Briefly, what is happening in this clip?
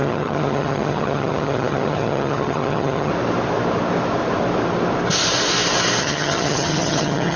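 Running sound inside a JR 211 series electric train at low speed: a steady hum with a few held tones.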